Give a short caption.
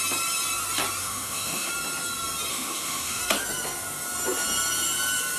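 Estes Proto X micro quadcopter in flight: its four tiny coreless motors and propellers give a steady high-pitched whine that wavers slightly in pitch as the throttle changes. A few sharp ticks are heard.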